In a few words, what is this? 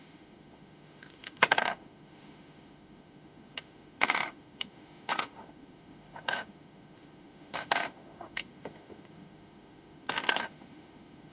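cartridges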